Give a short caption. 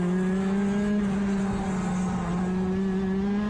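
Rotax DD2 kart's two-stroke engine racing, heard from on board.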